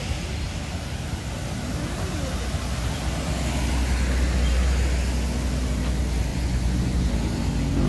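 Street traffic: a low engine rumble that swells around the middle, then a passing motor vehicle's engine whose pitch rises and falls near the end.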